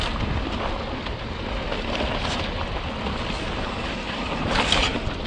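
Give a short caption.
Hardtail mountain bike rolling along a rocky dirt trail. A steady low rumble of knobby tyres on dirt and gravel mixes with wind on the camera microphone, broken a few times by short sharp rattles or knocks.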